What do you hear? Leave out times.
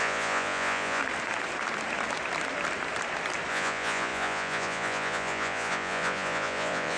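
Football stadium crowd applauding, thousands of hands clapping together with voices mixed in.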